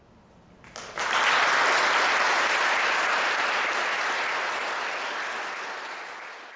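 Audience applauding: the clapping breaks out about half a second in, then slowly fades and cuts off abruptly near the end.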